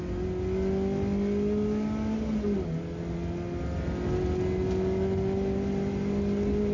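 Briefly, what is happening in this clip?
BMW 318ti race car engine heard from inside the stripped, caged cabin under hard driving.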